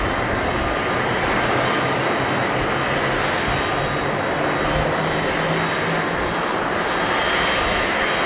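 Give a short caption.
Boeing 767-300 jet engines at takeoff thrust.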